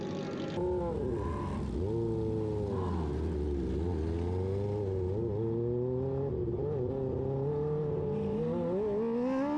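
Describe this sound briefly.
A 600cc micro sprint's motorcycle-type engine, heard from the car's onboard camera, revving up and down as it races through the corners of a dirt track.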